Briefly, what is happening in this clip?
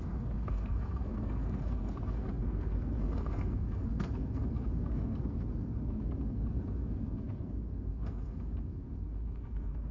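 Cabin sound of a Boeing 737-800's CFM56-7B engines on final approach: a steady drone with a high whine that falls in pitch.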